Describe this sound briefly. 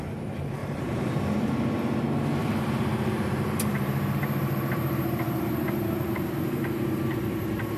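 Road and engine noise heard from inside a moving car: a steady low rumble.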